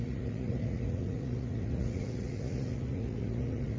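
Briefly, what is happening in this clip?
Steady low electrical hum with a faint hiss beneath it.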